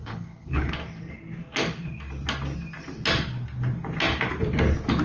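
Pocket door's slotted steel hanger bracket clicking and knocking against the carrier's threaded hanging bolt and nuts as the door is hooked onto its track hanger. There are several irregular sharp knocks, most of them in the second half.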